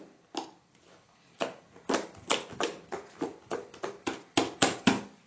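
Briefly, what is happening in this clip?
Hands slapping and squeezing a lump of white homemade slime on a table.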